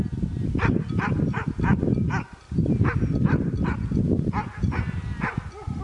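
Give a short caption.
A dog barking many times in quick runs of short, sharp barks.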